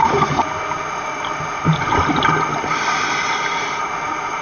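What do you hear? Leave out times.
Scuba diver breathing through a regulator underwater.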